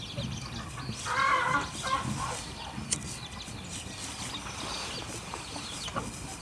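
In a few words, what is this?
rooster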